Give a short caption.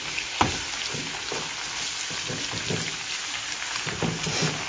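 Chopped onions and tomato paste sizzling in olive oil in a frying pan, with a steady hiss.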